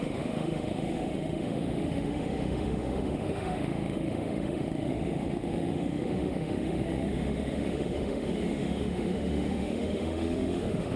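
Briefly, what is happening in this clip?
Go-kart engine running hard on track, its pitch rising and falling as the throttle opens and closes through the corners.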